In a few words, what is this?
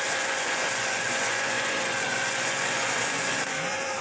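welding arc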